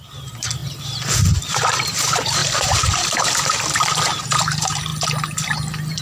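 Small tilapia splashing and snapping at the water surface: a run of quick, sharp splashes and slurps, the biggest about one and a half seconds in.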